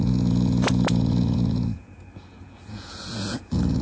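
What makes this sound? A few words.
dog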